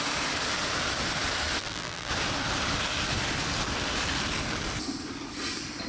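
White sugar poured in a steady stream from a bag into a metal pot of water: a loud, continuous hiss that eases off about four and a half seconds in. Near the end the sugar and water are stirred with a spoon.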